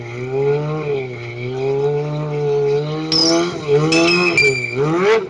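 Sport bike's engine revving up and down in a burnout, pitch rising and falling about once a second. From about halfway in, the spinning rear tyre squeals in short high-pitched bursts, and the engine sweeps up sharply near the end.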